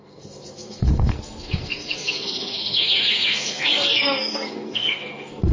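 Bird-like chirps and short high whistles, some falling in pitch, between a few sharp clicks.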